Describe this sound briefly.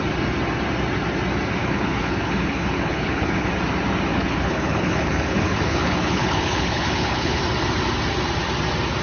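A steady low mechanical rumble heard inside a motorhome cabin, unchanging throughout, with no speech.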